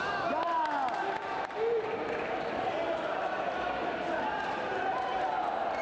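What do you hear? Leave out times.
Taekwondo sparring in a large sports hall: a steady hum of crowd voices, with scattered sharp knocks from foot and kick impacts and a few short squeaks early on.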